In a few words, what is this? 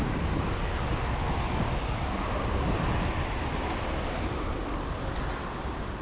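wind noise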